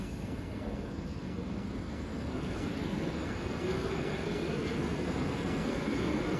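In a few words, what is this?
subway train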